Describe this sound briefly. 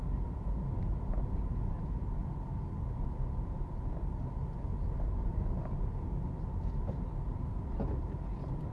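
A car driving slowly, heard from inside the cabin: a steady low engine and road rumble, with a few scattered light knocks and rattles.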